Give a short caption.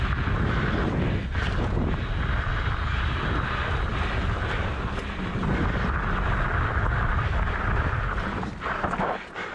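Wind rumbling over the microphone of a moving mountain bike, with the Trek Stache's wide 29 x 3 tyres rolling over gravel and rock and the bike rattling.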